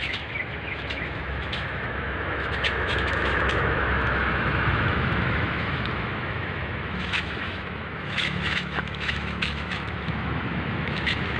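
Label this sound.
footsteps on leaves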